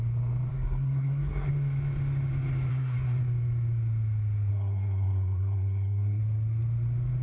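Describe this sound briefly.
Motorcycle engine running under way, its note rising and falling several times as the throttle is opened and closed, with a steady drone in between.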